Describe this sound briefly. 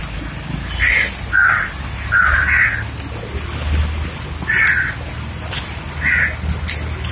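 A bird cawing in about ten short separate calls, with a few sharp crackles from a small fire of dry palm fronds.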